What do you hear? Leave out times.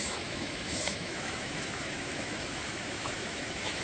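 Shallow stream running over rocks, a steady rushing.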